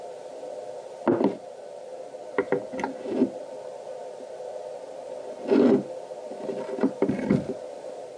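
Stainless steel pipe fittings and a pump being handled and set down on a wooden board: a string of knocks and clinks, the loudest two close together a little under one and a half seconds in, more scattered ones after, over a steady low hum.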